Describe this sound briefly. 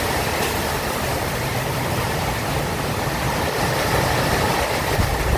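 Steady hiss of rain in the tree canopy.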